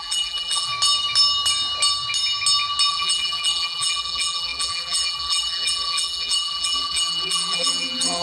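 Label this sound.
bell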